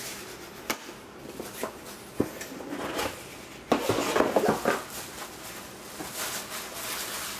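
Handling of a cardboard gift box and its packaging: the lid is put on with a few light knocks, then about a second of louder rustling a little past the middle, and softer handling after.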